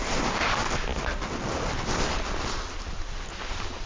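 Rustling, scuffing and camera-handling noise from a person clambering over a fence, with two rushes of noise and a short knock about a second in, over a steady low rumble.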